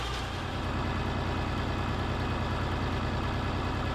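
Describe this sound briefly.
A Massey Ferguson 35 tractor engine running steadily while powering a hydraulic side-arm hedge trimmer.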